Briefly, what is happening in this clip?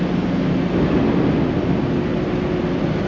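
Steady city street noise: a continuous rush of passing traffic with a low mechanical hum underneath.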